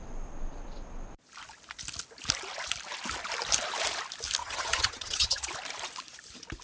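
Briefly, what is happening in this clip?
Steady hiss.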